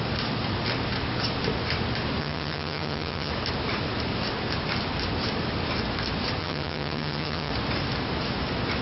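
Holland lop rabbit chewing timothy hay: a faint, quick run of small crisp crunching clicks, several a second, over a steady low hiss.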